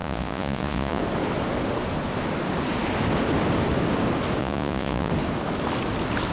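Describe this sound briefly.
Sea surf washing steadily on a beach, with wind buffeting the microphone.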